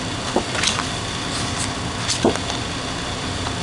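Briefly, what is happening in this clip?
Stiff printed cards being flipped through and shuffled by hand: scattered light taps and flicks of card on card, irregular.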